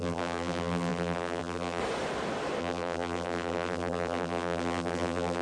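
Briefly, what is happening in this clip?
Ocean surf.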